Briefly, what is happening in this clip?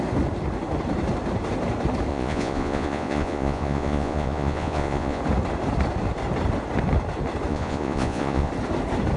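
New York City subway train running at speed, heard from inside the car: a steady rumble with the wheels clicking over the rail joints.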